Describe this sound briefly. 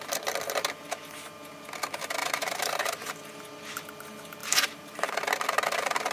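Hot plastic-welder tip scraping and rasping over metal wire mesh as it is pressed into the softened polyethylene wall of a water tank, in irregular bursts with short pauses between strokes.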